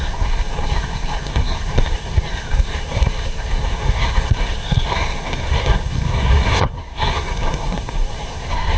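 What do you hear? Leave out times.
Dense, irregular knocking and rubbing from rod and reel handling as a light spinning outfit is worked.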